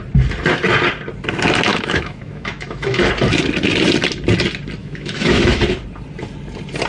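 Hands rummaging through a cardboard box of parts packed in plastic bags: crinkling and rustling with small hard parts clinking, and two heavier knocks, about half a second in and about five and a half seconds in.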